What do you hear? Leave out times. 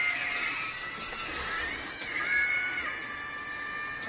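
The robot arm's electric drive motors whining as the arm moves through a programmed motion, the pitch gliding up and down as the motors speed up, hold and slow down.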